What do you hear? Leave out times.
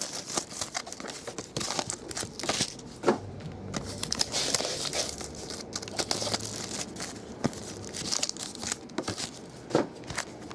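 Trading card pack wrappers and plastic sleeves being torn open and crinkled by hand, with frequent small taps and clicks as the cards are handled.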